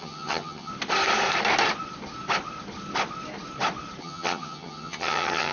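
Desktop printer printing a page: the print-head carriage runs in short passes about every two-thirds of a second, with two longer passes, about a second in and near the end.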